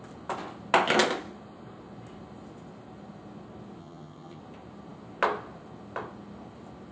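A hand tool being handled and set down on a tabletop: a sharp knock, then a few more knocks over the next two seconds. Later come two fainter clicks as fingers work at the cable end.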